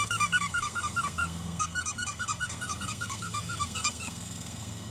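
Dog's squeaky toy being squeezed fast, giving quick short high squeaks about eight a second, in two bursts with a short break about one and a half seconds in.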